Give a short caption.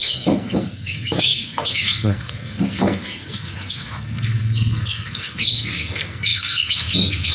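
Flock of lovebirds chirping and chattering continuously in short, rapid high calls.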